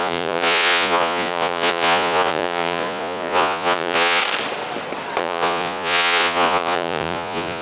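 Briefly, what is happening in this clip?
Aerial fireworks display: shells bursting one after another, with dense bangs and crackles in quick succession.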